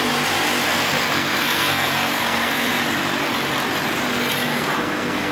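A pack of dirt-track stock car engines running hard as the cars lap the oval, a loud steady drone.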